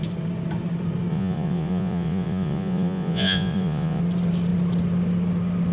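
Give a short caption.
Hydraulic excavator's diesel engine running steadily under load while it lifts a compact track loader, with a faint wavering whine above the drone.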